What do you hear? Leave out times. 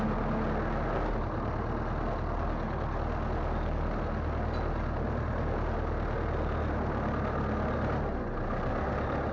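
Ursus C-360 tractor's four-cylinder diesel engine running as the tractor drives, heard from inside the cab.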